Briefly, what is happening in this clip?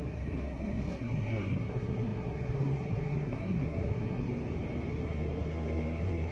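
Car driving at a steady speed, heard from inside the cabin: a steady low drone of engine and road noise.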